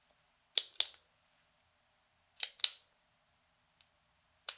Sound effects > Objects / House appliances
A pen clicking slowly. Pens. Clicks. A bored student. An annoying office coworker. A focused doctor. Anything you want! You're welcome! :) Recorded on Zoom H6 and Rode Audio Technica Shotgun Mic.
doctor, home, office, papers, pen, pens, school, students